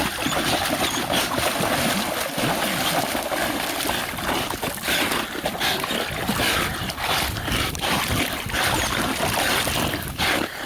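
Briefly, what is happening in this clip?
Water splashing and churning as two dogs swim side by side, paddling hard while both grip one long stick in their jaws.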